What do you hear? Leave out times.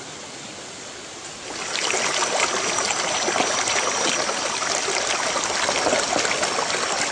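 Shallow rocky stream running over stones.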